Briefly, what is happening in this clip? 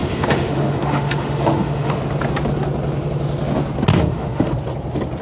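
Porsche 914's air-cooled 1.7-litre flat-four engine idling.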